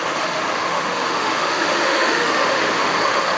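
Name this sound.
engine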